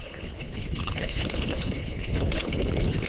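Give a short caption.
Mountain bike descending fast on a gravel and dirt trail: tyres crunching over loose gravel and the bike rattling over bumps, under heavy wind buffeting on a chest-mounted action camera's microphone.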